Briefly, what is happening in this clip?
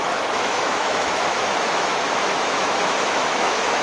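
Heavy monsoon downpour: a steady, unbroken hiss of rain.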